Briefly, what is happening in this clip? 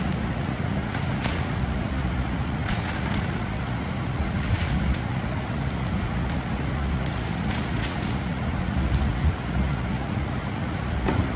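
Steady low hum and hiss of background noise, with faint scattered rustles and clicks.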